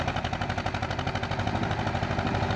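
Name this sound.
tractor engine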